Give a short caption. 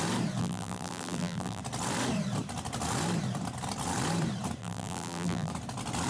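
Supercharged V8 of a blown drag boat idling through open headers with the typical blower surge.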